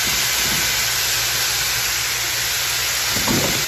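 Chopped onion, carrot and mushrooms sizzling steadily in a hot frying pan. A brief, slightly louder noise comes near the end.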